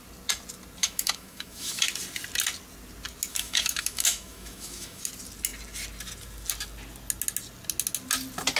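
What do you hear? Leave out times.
Plastic shell and click-cover parts of a Logitech G Pro X Superlight mouse being handled and fitted together by hand.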